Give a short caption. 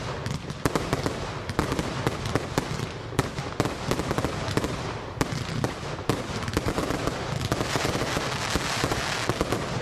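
Fireworks finale barrage: many aerial shells bursting in quick, overlapping succession, a dense and unbroken run of loud bangs.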